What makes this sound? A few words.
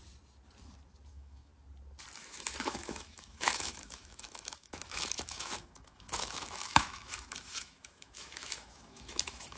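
plastic packaging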